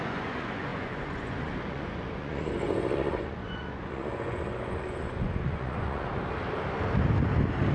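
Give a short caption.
Cessna Grand Caravan's turboprop engine and propeller at climb power after takeoff.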